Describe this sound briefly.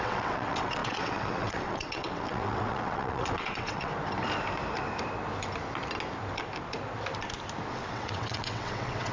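Small steel wrench clicking and clinking on the positive battery terminal's clamp bolt as it is loosened and the cable end worked off: irregular sharp metal ticks and taps, several in quick clusters.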